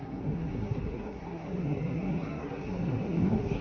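Steady low rumble of a train on the platform tracks below, over general railway-station noise.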